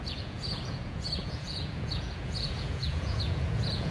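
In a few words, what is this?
footsteps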